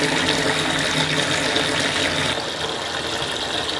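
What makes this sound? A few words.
running water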